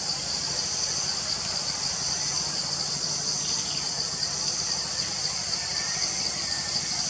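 Steady, high-pitched drone of a cicada chorus with a slight pulsing, over a low steady hum.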